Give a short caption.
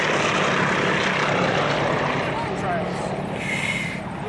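Three Yak-52s' nine-cylinder radial engines and propellers passing low in a close three-ship formation flyby.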